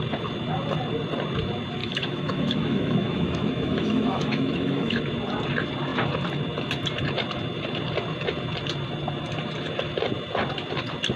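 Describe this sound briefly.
Eating sounds: a person chewing.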